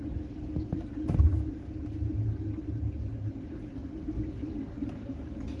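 Steady low background hum, with a single knock about one and a half seconds in.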